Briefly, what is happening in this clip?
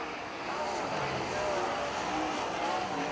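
Winged sprint cars racing on a dirt oval, their V8 engines revving up and down as they lap.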